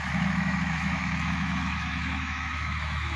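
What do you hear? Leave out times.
A Sonalika DI-50 RX tractor's diesel engine runs steadily under working load while its rotavator tills the soil.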